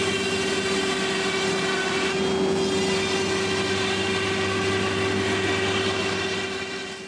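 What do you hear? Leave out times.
CNC router spindle running with a steady whine as its long tool carves through expanded polystyrene foam, over a rushing noise of cutting and dust extraction.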